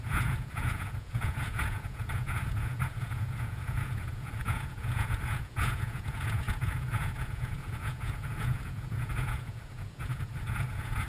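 Wind buffeting the microphone of a helmet-mounted GoPro, a steady low rumble that swells and fades in gusts.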